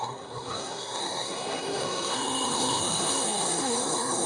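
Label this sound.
RC helicopter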